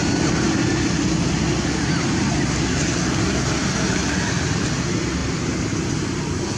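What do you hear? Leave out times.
A steady low rumble that slowly fades, with a few faint short chirps above it.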